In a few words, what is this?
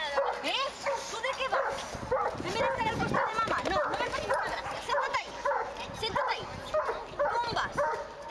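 puppy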